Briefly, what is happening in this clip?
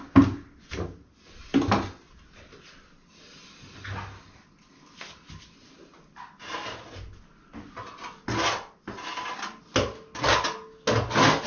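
Plastering trowel scraping wet cement render across a rough wall in a run of irregular strokes, with short pauses between clusters.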